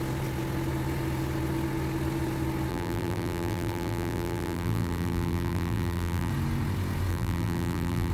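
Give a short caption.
Van-mounted pressure washer's engine running steadily.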